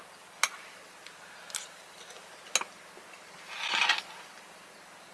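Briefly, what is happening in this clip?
A spoon clinking against a ceramic mug.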